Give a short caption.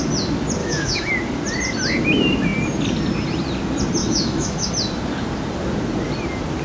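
Several wild birds chirping and singing, with many short, high, downward-sweeping notes and twittering phrases throughout, over a steady low background rumble.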